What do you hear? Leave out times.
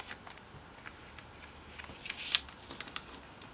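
Origami paper being folded and creased by hand: crisp crackles and rustles of the paper as the folds are pressed down.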